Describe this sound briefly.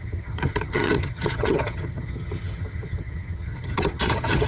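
Knife cutting an onion: irregular short clicks and scrapes, some in quick groups of two or three, with gaps between. A steady high insect chirr runs underneath.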